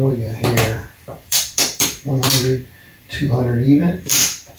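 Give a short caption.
Casino chips clacking together as they are picked from the rail and stacked, with about a dozen sharp clicks scattered through.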